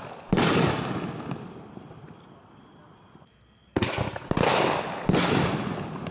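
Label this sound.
firework shells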